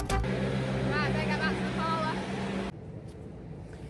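Tractor and feeder wagon running with a steady low hum while discharging feed into a trough. A voice is heard over it. The sound cuts off abruptly about three seconds in.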